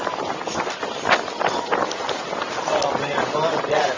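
Mountain bike rolling fast down a dirt track, tyre and wind noise on a helmet-mounted camera, with a sharp clack from the bike about a second in and a few lighter clicks. Indistinct voices come in near the end.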